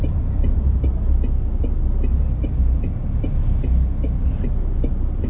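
Articulated lorry's diesel engine running at low revs, heard inside the cab, as the truck creeps forward at walking pace. A light ticking repeats about three or four times a second, and a short hiss comes about three and a half seconds in.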